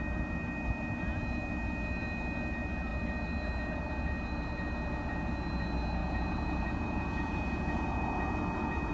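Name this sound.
railroad track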